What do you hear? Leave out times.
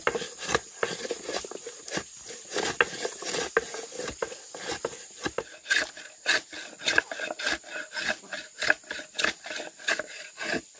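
Hand tools working wood.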